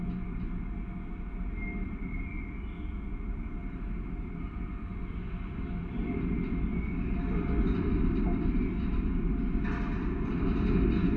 Praha, Park Karlov
contact mic recording of scaffold connected to bridge